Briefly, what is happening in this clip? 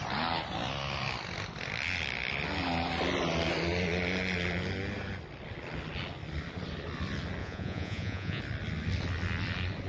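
Dirt bike engines on a motocross track, revving up and down as the bikes accelerate, shift and back off through the corners, with the pitch rising and falling over and over.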